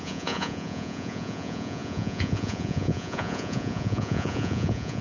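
Steady low hum of workshop machinery with a sharp click about half a second in, then irregular low knocks and clunks from a metal gear being handled and shifted in a lathe chuck.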